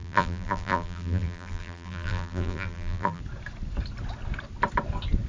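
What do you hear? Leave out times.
Steady low rumble of wind and water around a small wooden boat, with scattered short clicks and brief squeaks from a fishing longline being hauled in by hand over the side.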